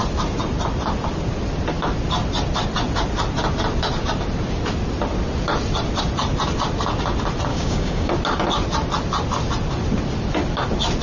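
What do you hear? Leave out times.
Kitchen knife drawn through layers of buttered, unbaked baklava and scraping along the bottom of the metal baking tray as the pastry is cut into squares.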